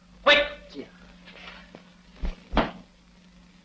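A short vocal sound about half a second in, then two quick dull knocks close together near the end.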